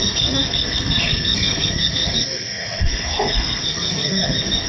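Crickets chirping in a rapid, even pulse, about six chirps a second over a steady high trill. A single sharp knock comes about three seconds in.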